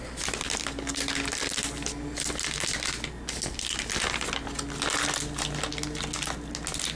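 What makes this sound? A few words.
plastic bag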